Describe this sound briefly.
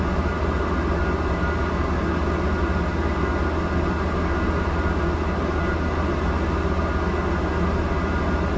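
Double-decker bus standing at idle, heard from inside the upper deck: a steady low hum with a few faint steady tones above it.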